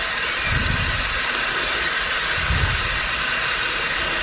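Steady hiss of water spraying from a 500cc AEM methanol injection nozzle mounted in an aluminium volute, run by the injection pump during a timed flow test. Two soft low thumps come about one and three seconds in.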